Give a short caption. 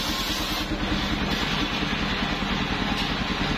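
Engine-driven homemade circular sawmill running steadily, its large blade ripping planks lengthwise: a steady engine pulse under a continuous cutting hiss.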